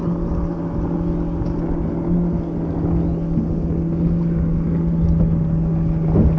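Bass boat motor running with a steady hum, with wind buffeting the microphone.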